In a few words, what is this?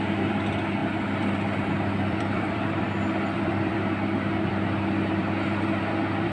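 asphalt paver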